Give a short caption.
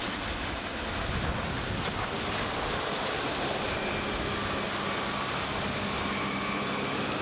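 Motorboat engine running on the water under wind noise on the microphone and the wash of waves.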